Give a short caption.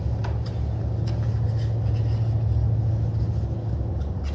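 Hands rubbing and smoothing a sticker's paper onto a jet ski hull, making faint scattered rustles and ticks over a steady low hum.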